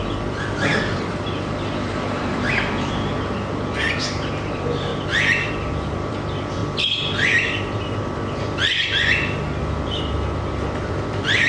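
Cockatiels in a cage giving short rising chirps, about nine in all, some in pairs, every second or so, over a steady low background hum.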